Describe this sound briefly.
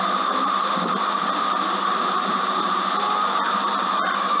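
Steady background hiss with a constant hum underneath, unchanging throughout and with no speech.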